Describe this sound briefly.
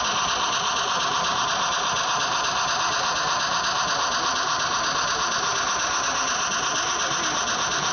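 G-scale model steam locomotive's sound system giving a steady hissing steam chuff as the engine runs past, over hall noise.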